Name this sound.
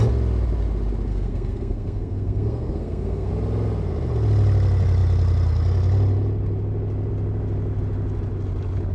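car engine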